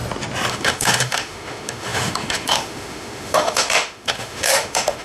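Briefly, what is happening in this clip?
Knife blade and small screwdrivers scraping and clicking against the plastic case of an Iomega external hard drive as it is pried apart along its side seam. The clicks and scrapes are irregular and come in short clusters.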